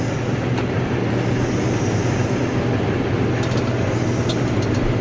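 Case IH Axial-Flow 7088 combine harvester running, heard from inside its cab: a loud, steady low hum of engine and machinery. It cuts off suddenly at the very end.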